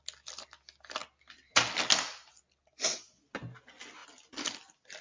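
Clear plastic zip-top bag of soft-plastic fishing baits being handled and sealed: a run of small clicks and crinkles, with louder rustling bursts about two and three seconds in.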